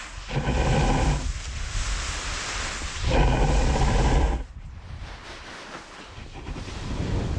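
Wind buffeting the camera microphone while skis carve and scrape through spring snow, with two louder spells of rasping ski-on-snow noise during turns, about half a second in and again about three seconds in.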